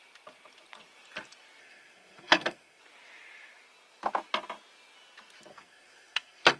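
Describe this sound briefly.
Scattered light clicks and knocks as a hand handles a small balsa-wood model boat and its model trailer on a display turntable, lifting the boat off and turning it over.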